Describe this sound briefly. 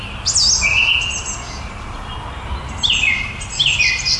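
Many small birds chirping and twittering in quick, overlapping calls.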